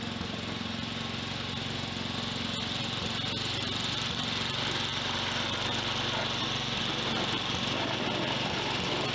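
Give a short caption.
1963 Wheel Horse 633 garden tractor engine running steadily under load while pushing a snow dozer blade, growing louder as the tractor comes closer.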